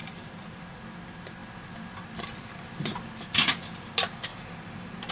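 A few light clicks and taps from about three seconds in, as a phone's bent metal back cover is knocked and handled against a flat metal plate.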